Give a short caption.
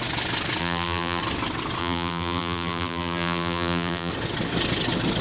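Engine idling steadily.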